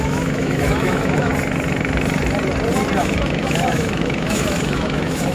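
A steady low motor hum, with indistinct voices of people around it.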